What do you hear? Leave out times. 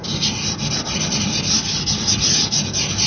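Fingertips rubbing back and forth over a pastel drawing on paper, blending the colour.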